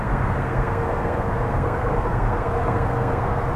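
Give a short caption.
Steady low outdoor rumble with a faint hum running under it, and a few faint ticks scattered through.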